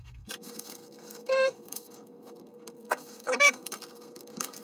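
Two short, high squeaks, about one and a half seconds in and again about three and a half seconds in, as a suction cup and a plastic opening pick work at an iPhone 5's stuck screen. A few faint clicks and a thin steady hum sit underneath.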